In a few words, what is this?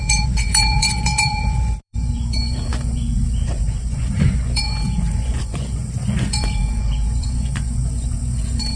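cowbell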